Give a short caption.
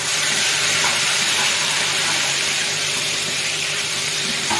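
Hot ghee for a tadka sizzling in a pan.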